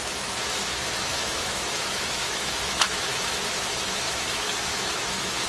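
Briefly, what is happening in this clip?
Cabbage, carrot and green onion sizzling steadily in a hot stainless pan as they are stir-fried with tongs, with a few sharp clicks of the tongs against the pan.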